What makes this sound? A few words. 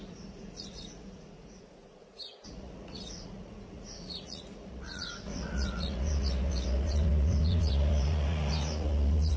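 bird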